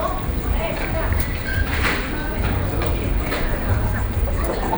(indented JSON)
{
  "title": "Munich International Airport, 德國 - In the restaurant",
  "date": "2014-05-11 20:10:00",
  "description": "Walking in Airport Terminal, In the restaurant",
  "latitude": "48.35",
  "longitude": "11.79",
  "altitude": "445",
  "timezone": "Europe/Berlin"
}